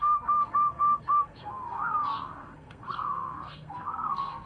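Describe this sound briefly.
Zebra doves (perkutut) calling over and over.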